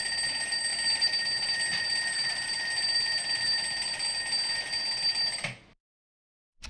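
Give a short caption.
A steady high-pitched tone over hiss that cuts off suddenly.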